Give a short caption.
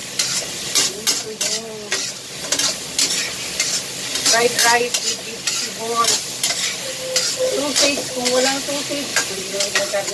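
Metal spatula scraping and clinking against a stainless steel wok as chopped vegetables are stir-fried, with a steady sizzle of frying underneath.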